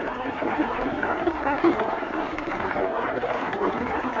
Differdange, Luxembourg - Water flowing
Water flowing in a tube, in an old entrance of the mine. This water is pushed up by a pump and fill an enormous tank. This water is intended to cool down metal in the Differdange steelworks.